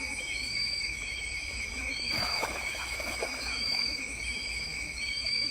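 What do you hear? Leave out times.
Tropical forest insect chorus: a steady high-pitched drone.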